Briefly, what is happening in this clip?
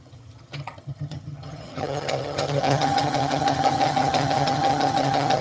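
Small household electric sewing machine stitching knit fabric in two runs.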